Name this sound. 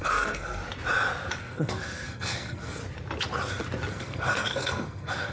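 prosthetic leg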